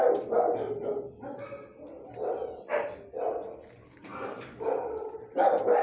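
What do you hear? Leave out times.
Dogs barking repeatedly in short, irregular bursts.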